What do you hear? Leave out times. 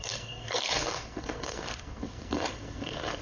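A whole pani puri, filled with spiced water, crunching as it is bitten in the mouth.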